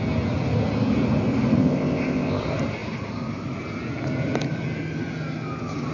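Distant airshow aircraft performing aerobatics overhead: a low, steady engine rumble that eases a little about halfway through. A faint whine rises and then falls in pitch during the second half.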